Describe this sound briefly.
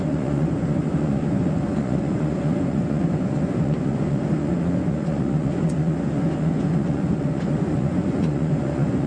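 Steady cabin noise inside a Boeing 747-400 in flight: the drone of its GE turbofan engines and the rush of air over the fuselage, with a low steady hum running through it.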